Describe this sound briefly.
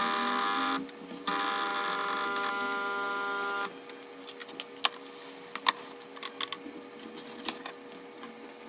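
Scattered clicks and knocks as a BlitzWolf BW-CMM2 espresso machine is handled and its portafilter is fitted.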